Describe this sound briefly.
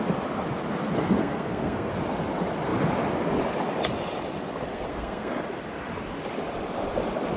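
Wind and sea waves, with wind buffeting the microphone as a steady rushing noise.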